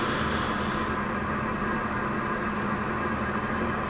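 Steady low hiss with a faint electrical hum, and one faint tick about two and a half seconds in.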